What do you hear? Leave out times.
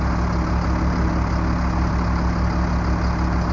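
The diesel engine of a 2000 Sterling vacuum truck running steadily, a constant low engine note that holds the same pitch and level throughout.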